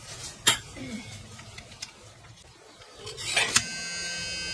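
Plastic clicks and handling of a Mini DV cassette in an opened two-way tape rewinder. Near the end the rewinder's small electric motor starts and runs with a steady whine, spinning the cassette's reels.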